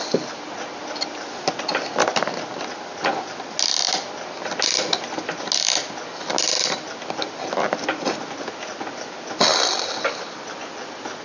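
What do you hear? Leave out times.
Clicker of a homemade hard-drive centrepin fishing reel: a pawl ratcheting over a toothed gear as it is turned by hand.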